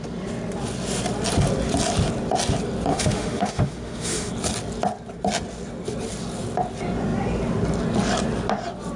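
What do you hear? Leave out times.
Kitchen knife chopping fresh cilantro on a cutting board: sharp knocks of the blade hitting the board, coming unevenly in small clusters with short pauses between.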